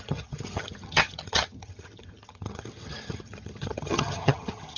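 Packing paper crinkling and tearing as a wrapped item is pulled out of a cardboard shipping box, in irregular rustles and sharp crackles, the loudest one near the end.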